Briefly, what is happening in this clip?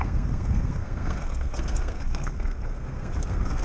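Wind buffeting a bike-mounted camera's microphone during a mountain bike descent on a dirt trail, with a constant low rumble from the tyres on the ground and scattered knocks and rattles as the bike rides over bumps and stones.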